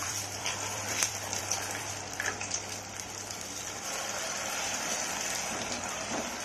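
Maida-batter-coated susiyam dumplings deep-frying in hot oil in a pan: a steady sizzle, with a few faint clicks.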